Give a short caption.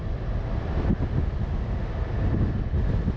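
Toyota FJ Cruiser driving on a dirt trail: a steady rumble of engine and road noise under heavy wind buffeting on the microphone.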